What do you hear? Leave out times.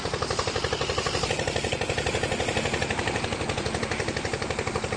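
A nearby engine running at a steady idle: a rapid, even clatter that neither rises nor falls.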